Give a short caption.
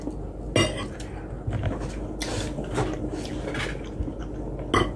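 A fork and chopsticks clinking and scraping against plates of noodles, with a few sharp clinks.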